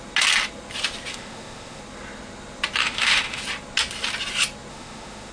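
A thin copper-wire antenna lobe being pressed flat and shifted on a cardboard-covered desk: a handful of short, light scrapes and metallic taps.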